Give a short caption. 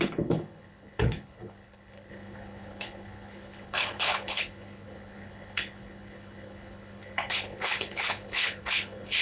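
Light clicks from the parts of a hand-cranked two-speed breast drill as it is handled and adjusted: a few scattered clicks.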